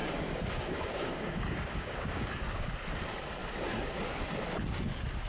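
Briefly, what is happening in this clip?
Wind buffeting the microphone over the rush and slap of choppy water against a small sailing boat's hull as it sails along.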